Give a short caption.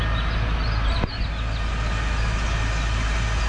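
Fire engine running steadily while it pumps water through its jets: a continuous low rumble under a steady hiss.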